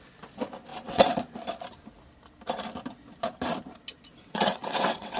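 Small hard objects clinking and rattling as they are handled, in three or four short clusters with pauses between.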